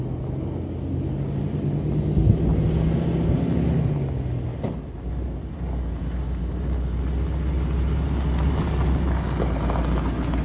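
1992 Ford F350 pickup's engine as the truck drives up: its pitch climbs, then drops about four and a half seconds in, and a deeper steady rumble follows as the truck comes close.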